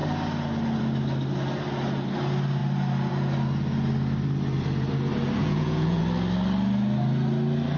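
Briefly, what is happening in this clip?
Toyota/Lexus GR GT3 race car prototype's engine, which is judged by its sound to be a twin-turbo V8, running at low revs as the car pulls away.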